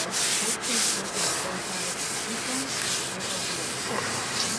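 A paper towel soaked in brake cleaner rubbing back and forth across the face of a new brake rotor, wiping off the machining oil it came coated with.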